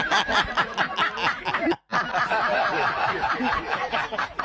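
People laughing in repeated bouts of snickering and chuckling, cut by a sudden split-second dropout to silence about two seconds in.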